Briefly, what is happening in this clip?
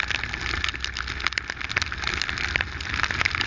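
Steady hiss and crackle of rain and wheel spray hitting the onboard camera of a kart driving on a wet track, over a low rumble.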